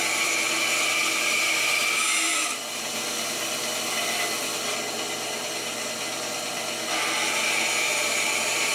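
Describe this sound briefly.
Band saw running steadily and cutting through the wooden handle scales of a knife.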